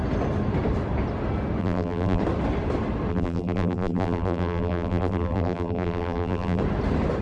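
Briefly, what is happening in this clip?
China Railway passenger coaches rolling past over station trackwork: steady rumble of steel wheels on rail with clickety-clack over the joints.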